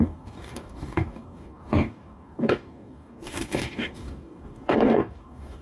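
Cling film being pulled off its roll and stretched over a plastic bowl: crinkling and crackling, with a few sharp taps (the loudest about two seconds in) and a longer tearing rasp about five seconds in as the film is cut.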